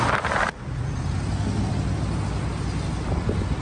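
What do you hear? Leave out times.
Road noise from inside a moving car in city traffic.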